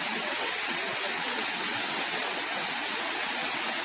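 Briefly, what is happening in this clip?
Waterfall pouring into a rock pool: a steady rush of falling water.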